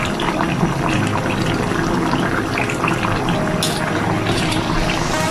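Coconut milk sauce simmering in a wok, a steady soft bubbling and crackling, with a sharp tick about three and a half seconds in.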